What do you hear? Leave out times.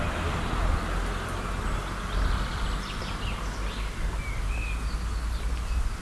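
Outdoor small-town ambience.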